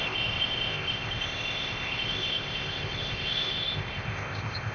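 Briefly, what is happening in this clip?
Farm tractors driving past on a road, their engines running with a steady low rumble.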